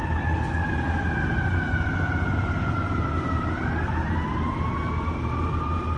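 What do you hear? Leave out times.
FDNY heavy rescue truck's siren wailing in long, slow sweeps as the truck drives off.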